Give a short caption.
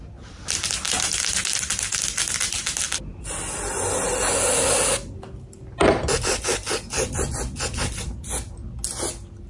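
Aerosol spray can shaken with a quick rattle.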